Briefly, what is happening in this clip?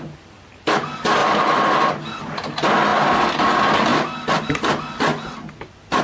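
Epson WorkForce Pro WF-M4119 monochrome inkjet printer printing a page.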